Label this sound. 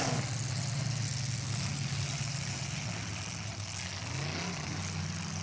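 car engine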